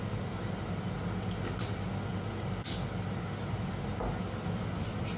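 Glass spice jars handled over a wooden chopping board: small clicks and knocks, the sharpest about two and a half seconds in, over a steady low hum. Near the end comes a brief rising scrape as a utensil goes into the pot.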